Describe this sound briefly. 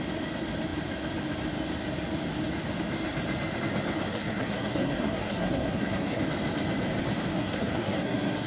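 BNSF freight train's loaded hopper cars rolling past, a steady noise of steel wheels running on the rails that neither builds nor fades.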